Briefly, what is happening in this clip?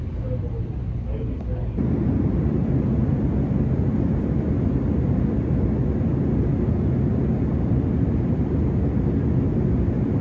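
Steady airliner cabin noise in flight, the even rush of the engines and airflow heard from a passenger seat.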